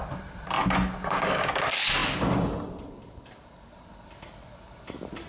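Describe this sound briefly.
A front door's lever handle clicks and the door is pulled open.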